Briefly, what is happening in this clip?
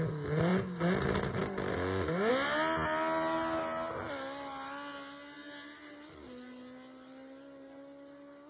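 Honda CRX with a stock-block Honda K24A3, Type R head, cams and individual throttle bodies, revved up and down repeatedly on the line.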